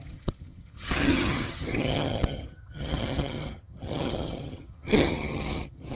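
A person breathing in and out, about one breath a second, with two faint clicks just at the start.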